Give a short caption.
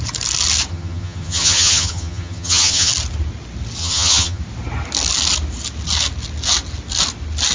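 Long fingernails scratching a printed shopping bag in dry, scratchy strokes.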